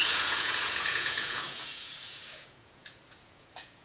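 Power drill boring into the Karmann Ghia's steel body panel to enlarge the hole for the convertible top's rear tensioning cable. The motor spins up with a short rising whine, runs for about two and a half seconds and winds down, and a couple of light clicks follow.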